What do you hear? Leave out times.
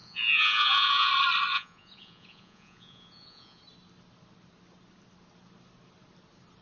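A string of different animal calls.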